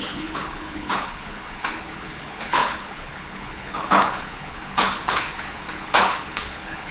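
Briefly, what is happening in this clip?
Rain, with large drops dripping irregularly onto a hard surface close by.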